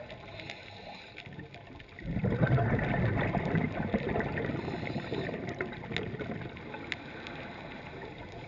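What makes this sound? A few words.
scuba bubbles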